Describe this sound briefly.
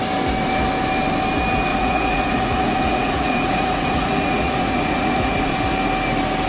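Roborock Q7 Max+ auto-empty dock's suction motor running, quite loud, pulling the dust out of the robot's bin into the dock's dust bag.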